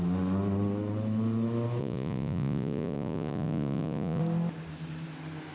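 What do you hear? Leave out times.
Suzuki Swift GTi MK1 rally car's 1.3-litre twin-cam four-cylinder engine revving hard under acceleration, its pitch climbing and dropping again and again as it shifts and lifts between corners.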